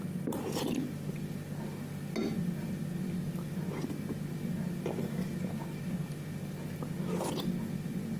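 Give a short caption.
A metal spoon clinking and scraping against a ceramic bowl as semolina porridge is eaten: about a dozen sharp clinks at irregular intervals.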